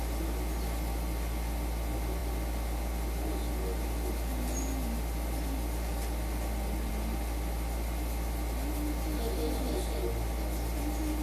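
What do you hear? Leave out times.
A steady low hum, with faint voices in the background now and then.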